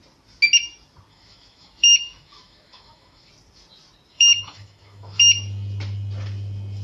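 Induction hob's touch controls beeping four times as it is switched on and set, then a steady low electrical hum from about four and a half seconds in as the cooking zone starts heating under the empty stainless-steel pan.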